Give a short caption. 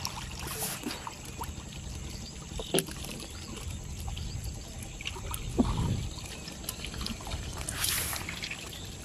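River water sloshing and splashing as a man wades chest-deep and hauls up a mesh ring net, with scattered small clicks and knocks and a few louder splashes.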